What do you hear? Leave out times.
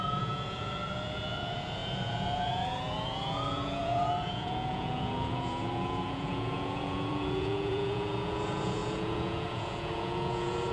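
Keio 7000 series electric train accelerating, heard from on board.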